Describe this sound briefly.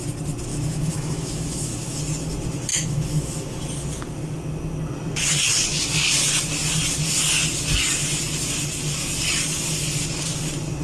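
Wooden spatula rubbing and scraping over a nonstick frying pan, spreading melted butter. The scraping is faint and scratchy.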